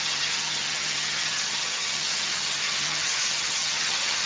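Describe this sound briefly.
Sawmill canter slabber running as a log feeds through it: a steady, noisy hiss throughout.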